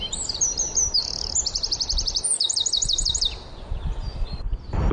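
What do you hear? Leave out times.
Garden songbirds singing in short bursts of high twittering and rapid trilled phrases.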